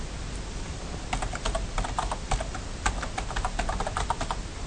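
Typing on a computer keyboard: a quick, faint run of key clicks from about a second in until nearly four and a half seconds in, as a line of code is written.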